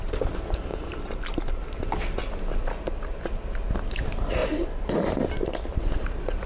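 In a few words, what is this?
whipped cream can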